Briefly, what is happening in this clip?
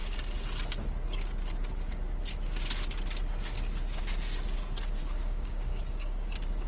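Steady low rumble of a parked car's engine idling with the air conditioning running. The crinkle of a paper sandwich wrapper being handled comes through a few times.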